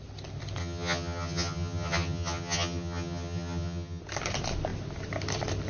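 Paper rustling and crinkling as a small printed paper game-and-instructions leaflet from a toy capsule is handled and unfolded: scattered short crackles, with a busier run about four seconds in and another near the end.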